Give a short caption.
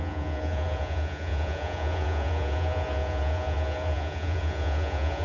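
Bulldozer diesel engine running steadily.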